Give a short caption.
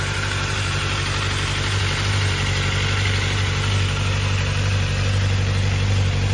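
2024 Kawasaki Ninja ZX-4R SE's 399 cc inline-four engine idling steadily.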